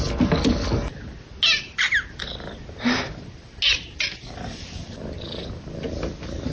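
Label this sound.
cat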